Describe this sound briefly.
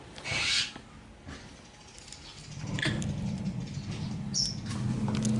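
A few short, high squeaks from a baby macaque, with a sharp knock and rustling against the wire cage.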